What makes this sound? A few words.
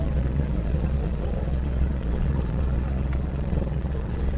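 engine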